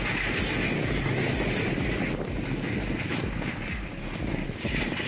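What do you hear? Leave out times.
Motorcycle riding across a suspension bridge's slatted steel deck: the engine running and the metal deck rattling under the wheels, with wind noise on the microphone.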